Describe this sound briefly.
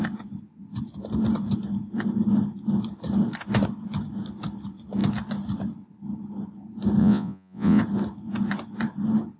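Computer keyboard being typed on: quick, irregular runs of key clicks.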